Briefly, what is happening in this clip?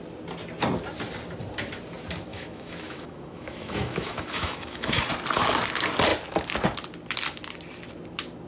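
Paper microwave popcorn bag crinkling and rustling in irregular spells as it is handled and unfolded.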